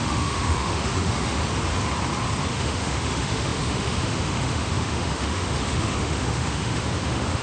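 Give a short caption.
Heavy rain falling steadily: an even hiss with a low rumble underneath.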